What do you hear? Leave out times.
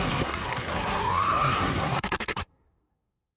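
Ambulance sirens: a fast warbling yelp and a slow rising-and-falling wail sounding together.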